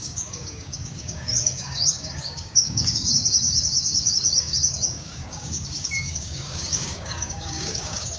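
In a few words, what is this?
birds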